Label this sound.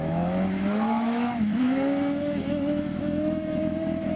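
motorcycle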